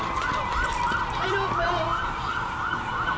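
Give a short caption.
Emergency vehicle siren sounding.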